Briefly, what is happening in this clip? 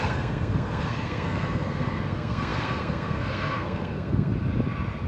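Twin-turbine Super Puma helicopter flying past.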